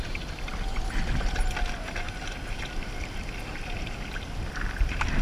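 Water pouring from a dog-park drinking fountain's spout into a bowl, with a steady low rumble underneath.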